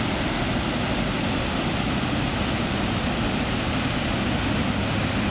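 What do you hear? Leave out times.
Water pouring over a low dam into the river below: a steady, even rush that starts and stops abruptly.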